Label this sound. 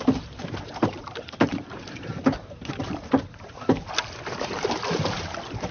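fish splash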